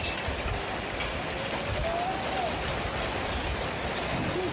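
Rain mixed with small hail falling steadily, an even hiss with scattered light ticks.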